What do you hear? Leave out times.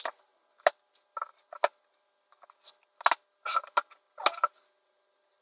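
Books being handled and shifted on a wooden bookshelf.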